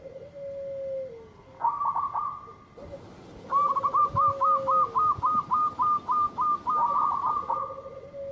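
Zebra dove (perkutut) cooing: a quick stutter of soft notes running into a long held coo that drops at the end, three times over. Between the coos a fast run of higher repeated notes goes on for about three seconds, about five a second.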